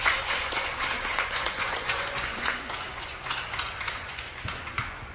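Spectators clapping, a scattered round of applause that thins out and fades near the end, over a steady low hum.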